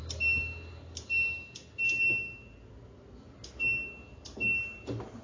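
Control panel of an LG 10.5/7 kg front-load washer-dryer beeping as its program dial is turned to select the dryer option. There are about six short, high beeps at uneven intervals, each with a soft click, and one beep is held a little longer.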